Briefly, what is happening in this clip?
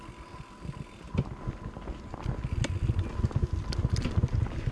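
Mountain bike riding a rough trail: tyre rumble and wind buffeting the microphone, with sharp clicks and rattles from the bike over stones.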